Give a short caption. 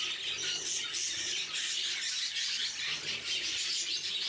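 A flock of budgerigars chattering, many overlapping chirps and warbles at once, with wing flutters among them.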